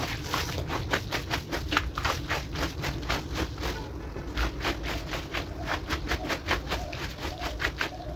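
Wet rug being washed: a quick run of short wet slaps and scrapes, several a second, with a brief pause about halfway through, over a low rumble.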